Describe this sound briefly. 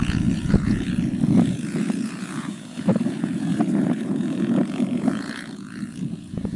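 Enduro dirt bike engines running and revving on a dirt track, the engine note rising and falling, with a few sharp clicks.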